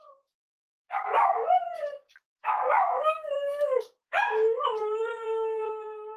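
Cavalier King Charles spaniel howling: four cries that bend up and down in pitch, each longer than the last, ending in one long, steady howl.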